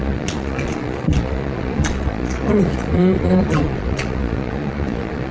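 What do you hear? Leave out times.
Close-miked eating sounds: wet chewing and squishing of shrimp tacos.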